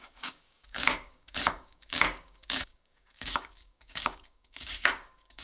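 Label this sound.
cooking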